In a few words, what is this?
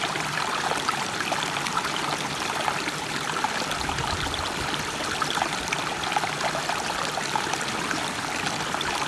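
creek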